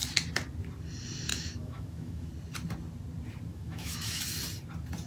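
Paper and planner pages being handled: a few light clicks and taps, and two short rustling scrapes, the first about half a second in and a longer one about three and a half seconds in.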